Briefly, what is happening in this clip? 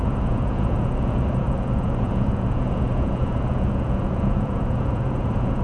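Steady road noise and engine drone inside a car cruising at highway speed.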